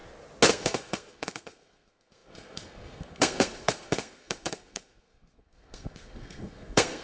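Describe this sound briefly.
Lesli Thunderblock 100 firework battery firing.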